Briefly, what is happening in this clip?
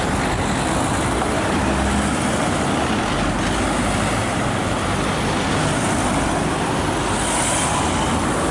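Race support cars driving past close by one after another, a steady mix of engine hum and tyre noise on the road.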